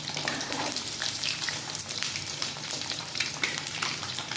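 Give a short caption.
Boiled eggs deep-frying in hot oil in a metal kadhai: a steady crackling sizzle. A steel ladle knocks and scrapes against the pan now and then as the eggs are turned and lifted out.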